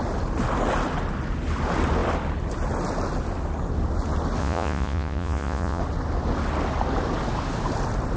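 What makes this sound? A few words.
water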